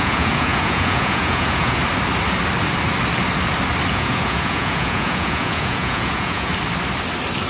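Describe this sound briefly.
Heavy, steady rain.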